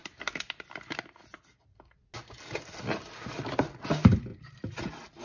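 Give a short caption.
A cardboard box and its packaging being handled and unpacked.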